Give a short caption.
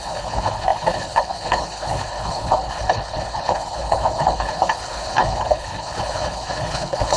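Water rushing and splashing along the hull of a Cherub sailing skiff moving fast through chop, with frequent sharp slaps and knocks of spray and waves against the boat.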